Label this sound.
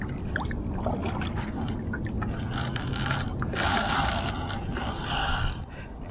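fishing reel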